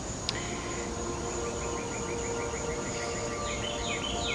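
Insects chirring: a steady high buzz with runs of rapid repeated chirps. A single light click comes about half a second in.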